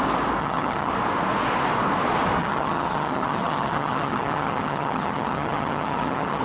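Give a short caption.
Steady road and traffic noise of a car driving through city streets.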